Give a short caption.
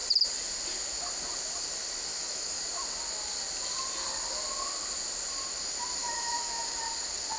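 Steady high-pitched chorus of crickets or similar insects.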